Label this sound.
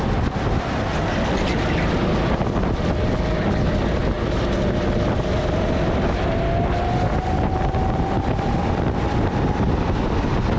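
go-kart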